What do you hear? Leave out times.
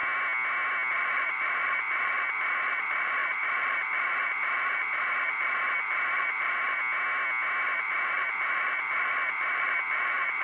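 News helicopter's rotor and engine noise carried on its video feed.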